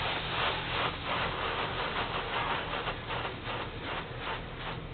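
High-pressure water spray from a touchless automatic car wash hitting the car, heard from inside the cabin: a hiss that pulses about four to five times a second as the jets sweep across, fading toward the end, over a steady low hum.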